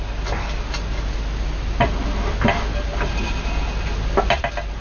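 A few sharp clicks and knocks from a Scheppach DP40 bench drill press being handled: its side lock and feed lever worked by hand. The clicks come about two seconds in, again shortly after, and as a quick group near the end.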